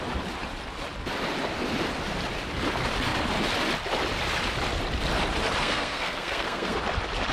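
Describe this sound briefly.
Sea water washing around a slowly moving sailing yacht, rising and falling in a few surges, with wind buffeting the microphone.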